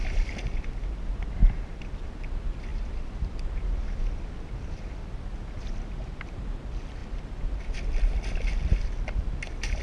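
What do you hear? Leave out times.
Splashing of a hooked stingray thrashing at the water's surface beside a kayak, in bursts.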